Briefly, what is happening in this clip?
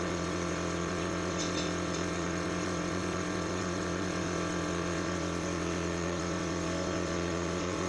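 Pneumatic impact wrench working the top nut of a front coilover absorber.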